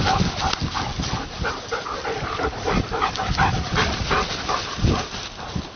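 A dog panting in quick, short breaths, with one sharp click about half a second in.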